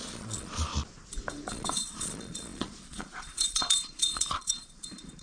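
Shepherd-mix dog playing with a toy: a busy run of scuffling, knocks and clicks, mixed with short dog noises.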